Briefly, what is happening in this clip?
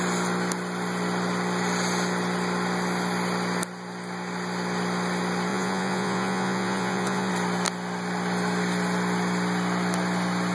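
Aquarium filtration equipment running with a steady electrical hum over a soft hiss.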